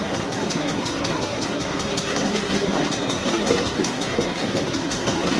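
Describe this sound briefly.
Freight cars rolling past on steel wheels, a steady rumble on the rails.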